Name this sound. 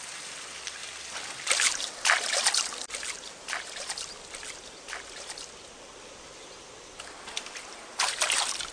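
pouring water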